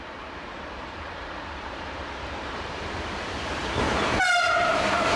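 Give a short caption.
An electric passenger train approaches and passes close at speed.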